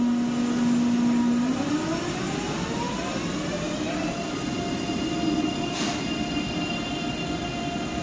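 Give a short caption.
Deutsche Bahn ICE electric train pulling out of the platform.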